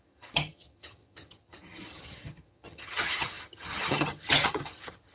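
Cardstock being folded up against the edge of a clear acrylic ruler: a sharp click a little under half a second in and a few light ticks, then rustling and scraping of the stiff paper as it is bent and pressed along the ruler.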